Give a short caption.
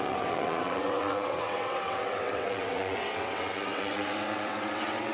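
MotoGP racing motorcycles at high revs, a Yamaha YZR-M1 inline-four among them, the engine notes rising and falling over and over as the bikes accelerate and slow for corners. Several bikes are heard at once.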